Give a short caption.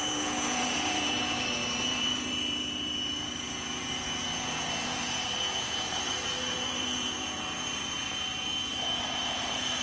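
Electric-powered scale Hughes 500 RC model helicopter on Raptor mechanics flying: a steady high motor and gear whine with the chop of the rotor.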